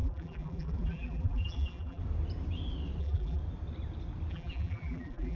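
Small birds chirping and whistling over and over, with short quick notes and a few longer whistled calls, over a steady low rumble.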